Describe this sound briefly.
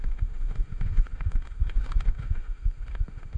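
Scott Gambler 720 downhill mountain bike rattling and clattering over a rough dirt and rock trail at speed, with a constant low rumble from the tyres and from wind on the microphone.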